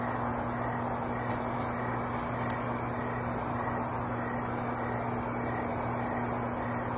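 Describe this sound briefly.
Night insects, crickets, singing steadily in one continuous high trill, with a fainter regular chirp beneath it and a steady low hum.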